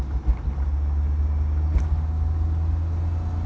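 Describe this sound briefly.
Maruti Omni van's small three-cylinder petrol engine pulling under hard acceleration, heard from inside the cabin as a deep drone with road rumble.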